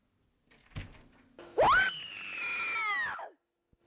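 A thump about a second in, then a woman's high scream that shoots up in pitch, holds for over a second while sagging slightly, and cuts off.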